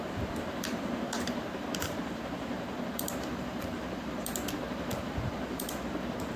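Computer keyboard keys being pressed one at a time, as Blender shortcuts, about a dozen sharp clicks scattered irregularly, some in quick pairs, over a steady low hiss.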